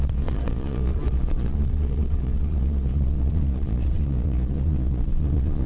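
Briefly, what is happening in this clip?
Loud, steady low rumble in the cabin of an Airbus A320 airliner racing down the runway on landing.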